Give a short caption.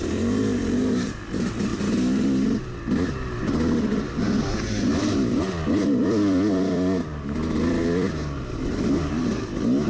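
Yamaha 250 two-stroke dirt bike engine being ridden hard, revving up and falling back over and over as the throttle is opened and closed, with a few brief drops where the rider backs off.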